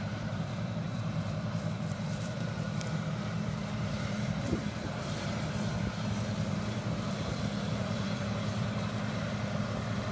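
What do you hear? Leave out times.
John Deere combine harvester running during soybean harvest: a steady diesel engine drone with a deep hum, growing slightly louder as it comes nearer.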